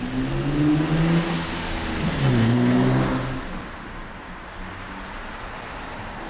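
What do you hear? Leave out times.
A car accelerating past.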